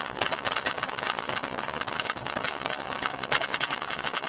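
Wooden roller coaster train climbing the chain lift hill: a rapid, even clatter from the lift chain and the anti-rollback dogs ratcheting, over the hum of the lift machinery.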